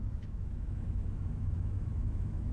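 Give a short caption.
Steady low rumble of a car driving, heard from inside the cabin.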